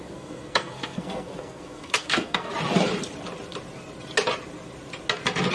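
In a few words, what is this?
ladle in pot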